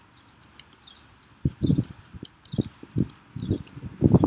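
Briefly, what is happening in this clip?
Keyboard typing.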